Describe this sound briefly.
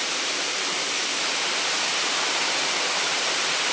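Steady rush of Kirindi Ella waterfall, thin streams of water running down and splashing over a broad rock face. The flow is low, with little rain lately.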